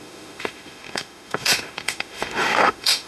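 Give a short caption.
Handling noise from a video camera being picked up and carried by hand: scattered clicks and knocks with brief rustling.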